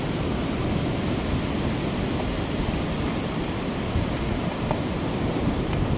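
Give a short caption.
Ocean surf on a sandy beach: a steady wash of breaking waves and water running up the shore.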